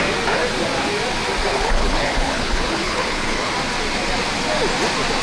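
Crowd murmur: many people talking at once as they walk. It is a steady, dense wash of overlapping voices with no single speaker standing out.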